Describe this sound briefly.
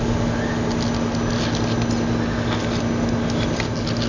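Electric drivetrain of an Axial AX10-based RC rock crawler giving a steady whine as it creeps over rocks at low speed, with scattered clicks and knocks of the tyres and chassis against stone and wood.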